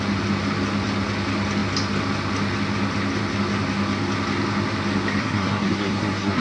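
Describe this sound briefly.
Miele W 2597 front-loading washing machine spinning its drum during intermediate spin, the motor running with a steady hum that holds its pitch. A few faint clicks sound from inside the drum.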